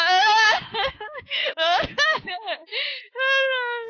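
Girls' voices making playful noises: a long high wavering wail that breaks off about a second in, then short yelps and laughs, then a long whine sliding down in pitch near the end, in the manner of a mock plane coming in to land.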